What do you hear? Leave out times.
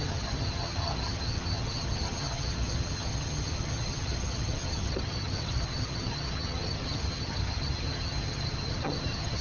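Insects chirring without a break in one high, fast-pulsing trill.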